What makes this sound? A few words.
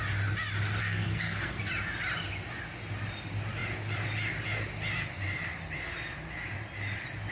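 crow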